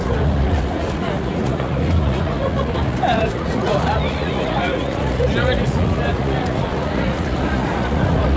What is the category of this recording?
Soundscapes > Urban